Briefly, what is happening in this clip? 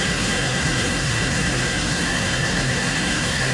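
Tormach PCNC 1100 CNC mill spinning a Tormach Superfly fly cutter at 2,500 RPM, face-milling a 7-inch aluminum disc: a steady machining drone with a pitched whine.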